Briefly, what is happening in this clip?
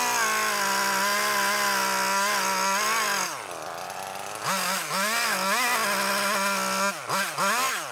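Chainsaw carving into a log, its engine pitch rising and falling constantly as the throttle is worked through short cuts.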